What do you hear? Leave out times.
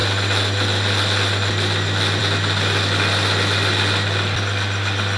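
An electric workshop machine running steadily.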